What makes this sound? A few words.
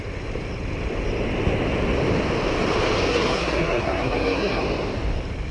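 surf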